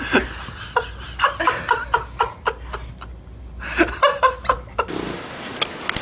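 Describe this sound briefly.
A baby laughing in a string of short, rapid bursts.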